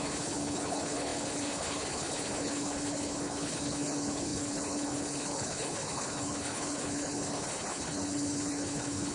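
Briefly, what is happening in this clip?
Steady jet engine noise from a KC-10 Extender tri-jet tanker's turbofans at taxi power, with a low hum that keeps breaking off and returning.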